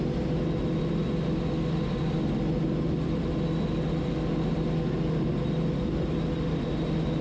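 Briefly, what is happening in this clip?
Robinson R44 helicopter's piston engine and rotors running steadily: a constant loud drone with several steady tones.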